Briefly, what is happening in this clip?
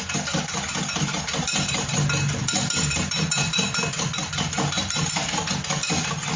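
Wire balloon whisk beating eggs and sugar by hand in a glass bowl: rapid, steady strokes clicking and scraping against the glass.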